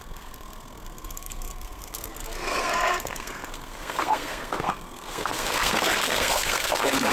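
Fabric of a jacket rubbing and brushing against the camera microphone, a loud rustling hiss that starts about halfway through and runs on to the end.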